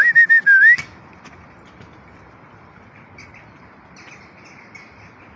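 A single loud whistled call about a second long near the start, sliding up, wavering, dipping briefly and rising again at the end. It sits over a steady background rush, with a few faint high chirps later on.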